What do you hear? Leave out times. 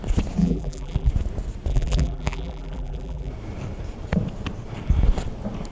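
Handling noise at a lectern: irregular knocks, clicks and low thumps.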